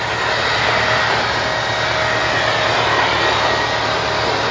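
Motor of a handheld cordless power tool running steadily: an even, airy whir with a faint steady whine.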